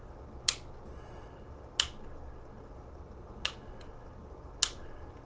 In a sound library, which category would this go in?
Sound effects > Objects / House appliances